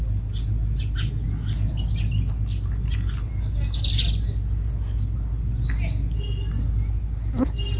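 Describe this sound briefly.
Small birds chirping in short, scattered calls over a steady low hum.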